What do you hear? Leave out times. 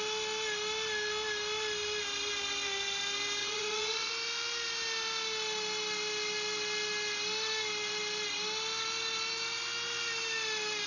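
Dremel rotary tool whining steadily at high speed as its small wheel lightly works the rust off a corroded iron carbine receiver.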